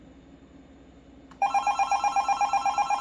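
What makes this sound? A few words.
telephone and modem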